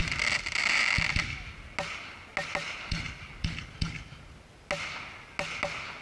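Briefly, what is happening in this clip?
Aerial firework shells bursting overhead, about twenty sharp bangs, each trailing off in a fading echo.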